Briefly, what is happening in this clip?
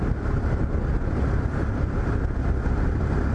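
Yamaha XT 660Z Ténéré's single-cylinder engine running at a steady cruising speed, mixed with wind noise from riding, holding an even pitch and level with no shifts or revving.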